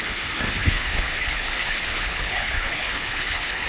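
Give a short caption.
Steady rush of a waterfall, shallow water cascading over rock terraces.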